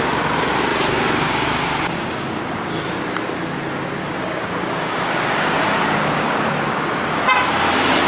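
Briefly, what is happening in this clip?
Busy road traffic: heavy diesel trucks, cars and motorcycles passing, with horn toots.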